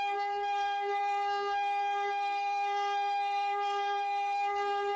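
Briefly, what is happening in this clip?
A horn blast: one long note held steady on a single pitch, loud and unbroken.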